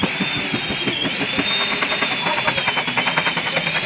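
Air impact wrench hammering on a nut under a truck: a fast, steady rattle of blows with a high air-motor whine that dips briefly near the start and again about a second in, as the tool bites on the nut.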